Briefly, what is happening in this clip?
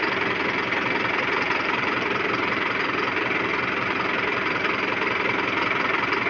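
Mahindra Arjun 555 DI tractor's diesel engine running at a steady speed, heard close up at the engine while its injection pump speed linkage is being adjusted.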